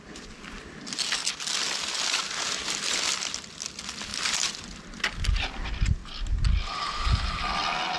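Rustling, crinkling handling noise with many sharp clicks, starting about half a second in. Later come a few dull low thumps.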